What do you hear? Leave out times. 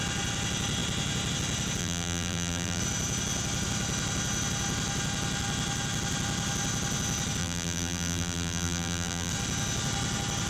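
Inside the cabin of a CH-47 Chinook tandem-rotor helicopter in flight: the steady whine of its twin turboshaft engines over a dense, low rotor beat.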